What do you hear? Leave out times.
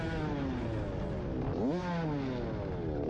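Motocross dirt bike engine at racing speed, its pitch climbing and dropping repeatedly as the rider works the throttle and shifts gears.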